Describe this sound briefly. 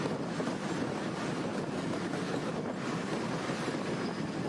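Jaffar Express passenger train running at speed, heard from an open coach window: a steady rumble of wheels on the rails with the clickety-clack of the track.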